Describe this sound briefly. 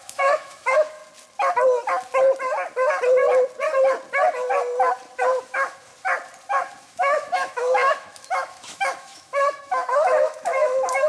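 Beagles baying in rapid, overlapping barks and bawls, giving tongue as they trail a rabbit.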